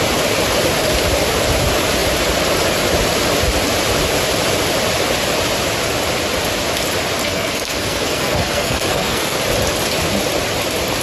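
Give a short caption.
Rain falling steadily in a thunderstorm, an even rushing hiss that holds the same level throughout.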